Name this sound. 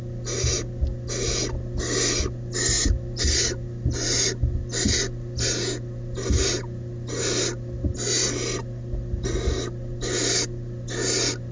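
barn owl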